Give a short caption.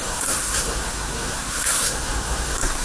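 Hands pressing and rubbing strips of double-sided tape onto a cardstock panel on a cutting mat.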